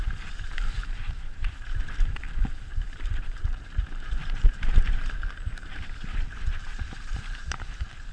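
Mountain bike riding fast down a dirt forest singletrack, heard from a camera mounted on the rider: a low, uneven rumble of wind and tyres on the trail, with scattered knocks and rattles from the bike over the ground, one sharp knock late on.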